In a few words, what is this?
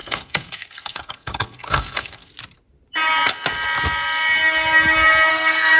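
fire alarm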